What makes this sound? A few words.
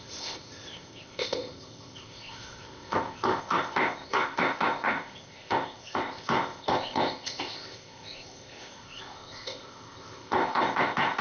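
cleaver chopping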